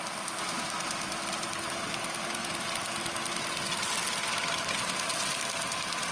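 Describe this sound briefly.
Fendt 720 Vario tractor's six-cylinder diesel running steadily under load while pulling a rear-discharge muck spreader, with a fast rattle from the spreader's beaters flinging muck. The sound grows steadily louder as the rig comes nearer.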